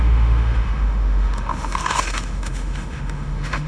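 Crunchy bites into a fried, potato-coated Korean corn dog, the crisp crackling clustered about two seconds in, over a steady low rumble in a car's cabin.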